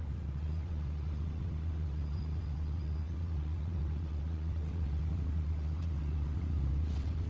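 Motor vehicle engine running steadily with a low drone, slightly louder about seven seconds in.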